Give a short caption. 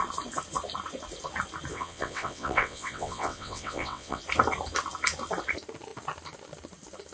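Tomato sauce bubbling in a small enamel saucepan as it comes to the boil around seared hamburger steaks.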